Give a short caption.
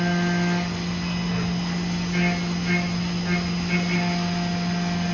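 CNC milling machine cutting an aluminium block.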